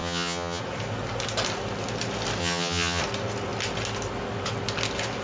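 Pot of water at a rolling boil: steady bubbling with a fast patter of small clicks and crackles, as fresh gnocchi are tipped in from a plastic bag and stirred with a wooden spoon.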